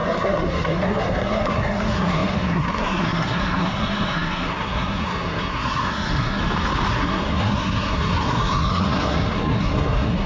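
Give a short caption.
A Polaris Sportsman 850 ATV's engine and a Segway X260 (Sur-Ron) electric dirt bike's motor riding a trail together. The engine drones steadily while the electric motor's whine rises and falls with the throttle.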